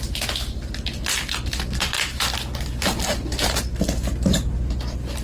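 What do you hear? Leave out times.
Packing tape being picked at and peeled off a cardboard box.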